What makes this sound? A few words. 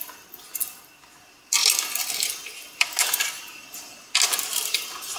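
screwdriver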